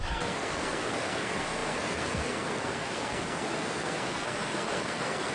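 Mountain stream rushing and cascading over rocks, a steady, even rush that starts about half a second in.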